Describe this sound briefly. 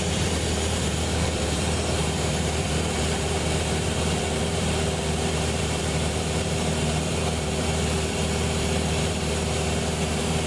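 Cessna 172's piston engine and propeller running steadily in cruise flight, heard from on board as a loud, even drone with a deep hum and a constant rush of air noise.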